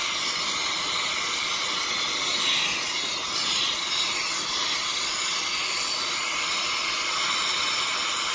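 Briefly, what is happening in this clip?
Air-acetylene torch flame hissing steadily while it heats a copper line set joint at a service valve for brazing.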